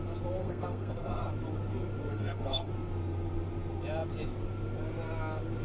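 John Deere 6R tractor engine running steadily, heard from inside the cab as a constant low drone, with voices talking over it.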